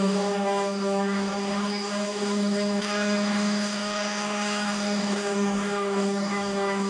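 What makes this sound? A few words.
power tool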